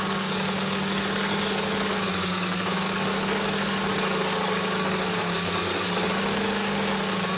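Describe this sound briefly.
The four Turnigy D2830 1000KV brushless motors and propellers of an X550 quadcopter in flight, heard from the camera on the drone's own frame. They make a steady hum whose pitch wavers slightly now and then.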